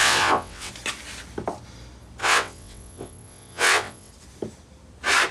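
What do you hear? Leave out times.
Wooden block sanded by hand on sandpaper.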